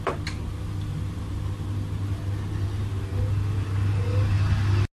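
Philips air fryer running: a steady fan whir over a low electrical hum, with a single click from its control knob being pressed just after the start.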